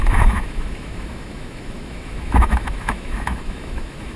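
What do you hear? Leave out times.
Mountain bike rolling fast over rocky dirt singletrack: a steady patter of chain and frame rattles as the tyres hit stones, with heavier low thumps over the bigger bumps several times.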